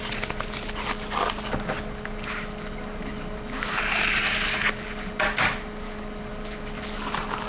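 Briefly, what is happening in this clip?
Paper and plastic rustling as a mailed package of trading cards is opened and the cards unwrapped.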